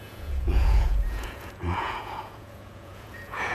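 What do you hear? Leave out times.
A man breathing hard through a set of incline dumbbell presses.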